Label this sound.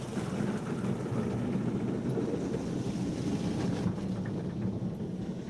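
car wash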